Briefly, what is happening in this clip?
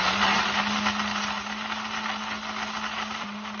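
Electric kitchen mixer grinder running with a jar of dried herbs, roots, green gram and rose petals, grinding them into powder.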